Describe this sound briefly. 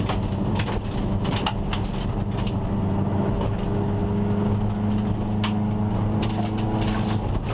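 Turbocharged flat-four engine of a 2002 Subaru Impreza turbo wagon running hard, heard from inside the cabin, its pitch climbing and dropping several times with gear changes. Frequent sharp cracks and knocks from gravel and the rough road hit the car's body throughout.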